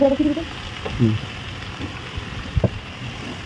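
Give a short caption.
Diced potato and papaya sizzling as they fry in a metal wok, stirred with a metal spatula that now and then clicks against the pan.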